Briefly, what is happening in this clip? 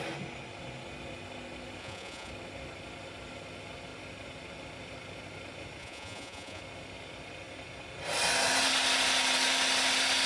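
Nutri Ninja personal blender running a smoothie, muffled inside a sound-reducing enclosure.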